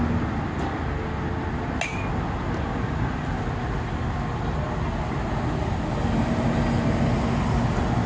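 A softball bat hits a machine-pitched softball once, about one and a half seconds in: a single sharp crack with a brief ringing ping. A steady low rumble runs underneath.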